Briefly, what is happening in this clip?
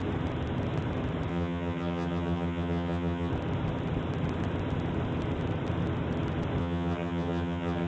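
Piper Super Cub's piston engine and propeller droning steadily in cruise flight.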